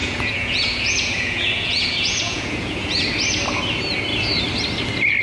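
Small birds chirping: a string of short, high, arching notes repeated about twice a second, with a lower chirp near the end.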